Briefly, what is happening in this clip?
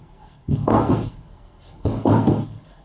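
Metal springform cake pan full of batter being tapped down on a tabletop.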